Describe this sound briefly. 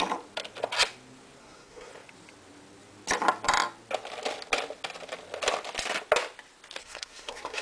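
Small hard plastic pieces clicking and rattling as they are handled: the Powergorilla's charger adapter tips in their clear plastic case.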